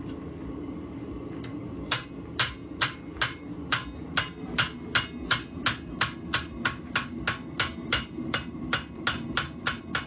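Hand hammer striking a red-hot steel leaf on an anvil, putting in its veins: a regular run of sharp metal-on-metal blows, about two and a half a second, starting about one and a half seconds in. A steady low rumble runs underneath.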